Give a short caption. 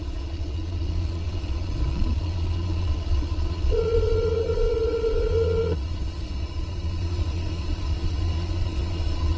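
Telephone ringback tone over speakerphone: the called phone is ringing and not yet answered.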